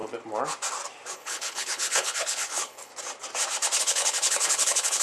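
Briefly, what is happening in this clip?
Wooden box rubbed back and forth by hand on a sheet of sandpaper laid flat, sanding off glue and pencil marks after glue-up. It comes in runs of quick scratchy strokes.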